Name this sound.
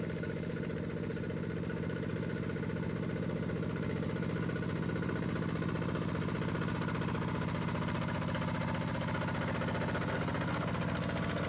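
tractor engine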